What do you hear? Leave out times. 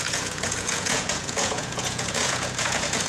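Wooden house framing cracking and splintering in a rapid, irregular series of sharp snaps and creaks as the demolished structure is strained.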